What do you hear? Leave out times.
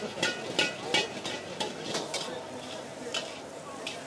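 Metal spatula and ladle clattering and scraping rapidly against a wok as shredded cabbage and chicken are stir-fried over high heat, with hot oil sizzling.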